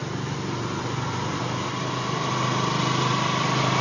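A motor engine running off-screen with a steady low hum, growing gradually louder.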